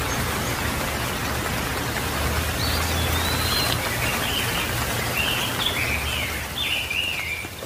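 Steady rain falling, with a bird calling in a run of short, quick-changing notes from about three seconds in until near the end.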